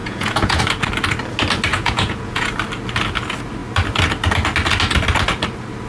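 Typing on a computer keyboard: quick, irregular keystrokes in short runs, faint.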